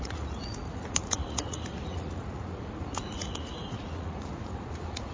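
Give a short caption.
Sulphur-crested cockatoo eating seed from a hand-held plastic pot: irregular sharp clicks and taps of its beak cracking seeds and knocking the pot. A few faint high chirps come in and out.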